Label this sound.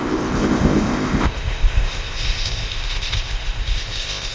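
wind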